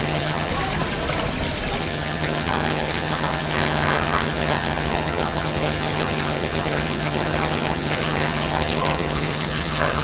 diekirch, market place, fountain
On the market place in the evening at a fountain that shows the figure of a famous donkey fairytale. In teh background a group of women celebrating a bachelor party.
international village scapes - topographic field recordings and social ambiences
8 August 2011, ~21:00